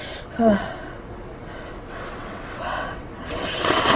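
Cup-ramen noodles slurped from chopsticks: one loud slurp of about a second near the end, after a shorter breathy slurp or blow at the start.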